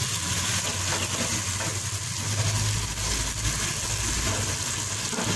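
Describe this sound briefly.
Eggplant slices and tomato sauce sizzling in a pot while a wooden spatula stirs them: a steady frying hiss with the spatula moving through the food.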